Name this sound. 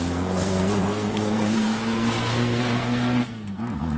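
truck engine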